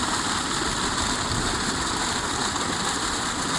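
Water gushing steadily from a 5-inch tube well's discharge pipe and splashing into a muddy pool.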